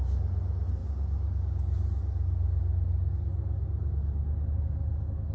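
Silence for about half a second, then a steady low outdoor rumble.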